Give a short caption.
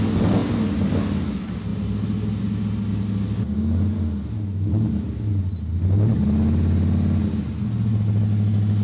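Shelby Cobra replica's V8 engine starting and being revved repeatedly, the pitch climbing and falling with each blip of the throttle.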